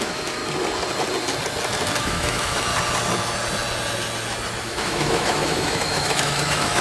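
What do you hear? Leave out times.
Roco HO-scale BR 103 model locomotive running along the track: a steady whir of its small electric motor and gearing, with the wheels rolling on the rails.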